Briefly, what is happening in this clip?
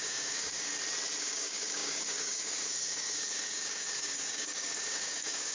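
Cheap mini bench grinder running steadily while a metal miner's lamp is held against its buffing wheel: a steady motor whine with a slightly wavering high tone and the hiss of the polishing.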